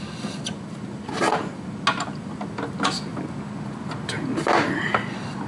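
Hand-handling noise at a drill press: a few scattered, irregular light clicks and knocks as a tap held in the chuck is oiled and worked by hand, the sharpest knock about four and a half seconds in.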